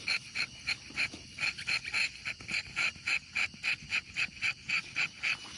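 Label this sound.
animal call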